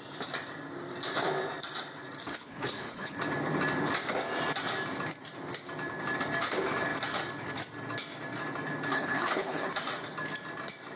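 Flywheel-driven power press at work on steel sprocket blanks: repeated sharp metal clanks at irregular intervals over the machine's steady running noise, with lighter clinks of steel parts being handled at the die.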